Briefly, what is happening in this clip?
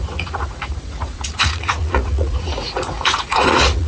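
Close-miked chewing of spaghetti with meat sauce.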